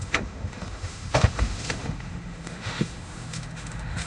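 A few clicks and knocks as a car door is opened and someone gets into the driver's seat, the loudest about one and a half seconds in, over a low steady background rumble; the engine is not running.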